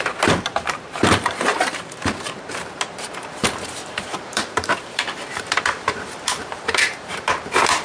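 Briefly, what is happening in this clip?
Plastic clips of an Alienware M17x R3 laptop's palmrest clicking and snapping as the shell is pried and lifted off the base: many sharp clicks at an irregular pace.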